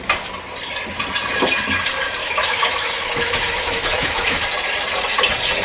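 Kitchen tap running into a pot, filling it with water: a few clanks of the metal pot at the start, then a steady rush of water.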